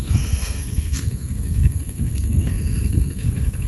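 Wind buffeting the microphone outdoors: an uneven low rumble with no distinct events.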